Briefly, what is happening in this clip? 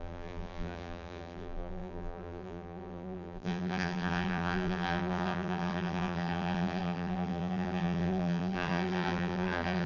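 Steady industrial machinery drone: a low hum with overtones over a wash of mechanical noise.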